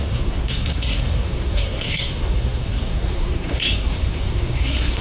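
Soldering iron and small tools worked over a little circuit board as its pads are tinned: a few faint, short scratchy ticks and scrapes scattered through, over a low steady hum.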